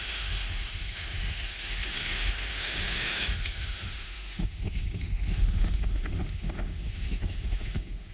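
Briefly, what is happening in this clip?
Toyota Land Cruiser KDJ120's 3.0-litre four-cylinder turbodiesel working under load as the 4x4 crawls up a steep sandy slope, with heavy wind noise on the microphone.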